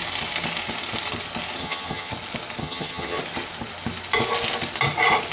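Egg-dipped bread slices frying in hot oil in a pan, sizzling and crackling steadily. Near the end come a few sharp clicks and scrapes as a spatula lifts a fried slice out onto a plate.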